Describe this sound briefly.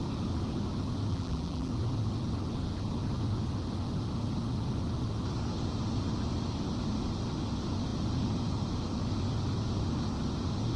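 Cooling fans of a broadcast transmitter's cabinets running: a steady, unchanging airy drone, heaviest in the low range.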